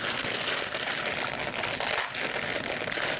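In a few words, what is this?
plastic packet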